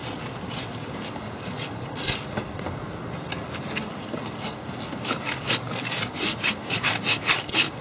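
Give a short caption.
Sandpaper rubbed by hand on a Saturn's plastic intake manifold, smoothing rough spots. A few scattered strokes come first.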